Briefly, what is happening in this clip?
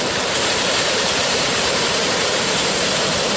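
Jet car's jet engine running flat out with the afterburner lit: a loud, steady roar with a thin high whine on top.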